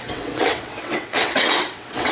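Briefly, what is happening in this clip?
Kitchen clatter: utensils and dishware knocking and rattling on a countertop.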